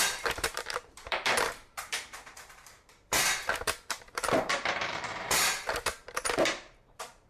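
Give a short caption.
Umarex Legends Cowboy lever-action CO2 BB air rifle firing a string of shots, each a sharp pop. Between shots come the metallic clacks of the lever being worked, which cycles the action and ejects the spent shell cartridge.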